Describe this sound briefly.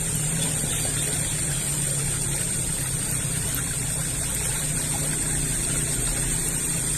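A steady low hum like a distant motor runs without change under an even wash of background noise. A constant high-pitched whine sits above it.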